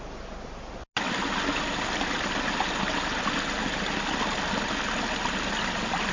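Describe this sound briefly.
Small shallow woodland brook trickling and babbling over twigs and leaf litter, a dense steady rush speckled with small drips.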